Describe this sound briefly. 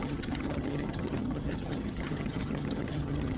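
A mountain bike rolling down a dirt trail, heard through a GoPro's microphone.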